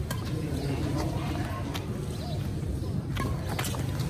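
Badminton rackets striking a shuttlecock during a rally: a sharp hit about a third of a second in, then two quicker, louder hits near the end, over a low steady outdoor background.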